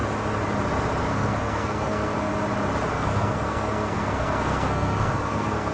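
A steady engine drone with a low hum, running on unchanged throughout.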